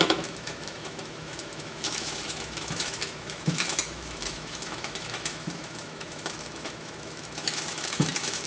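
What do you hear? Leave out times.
Egg cooking in a square omelette pan with a faint steady sizzle, broken by a few short bursts of utensils clattering against the metal pan.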